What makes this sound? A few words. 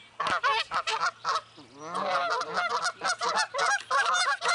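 goose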